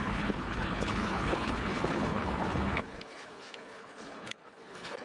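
Boot footsteps on pavement, about two a second, over a low street rumble with a steady traffic hum. About two and a half seconds in this cuts off suddenly to the quieter, even hum of a shop interior with a few scattered clicks.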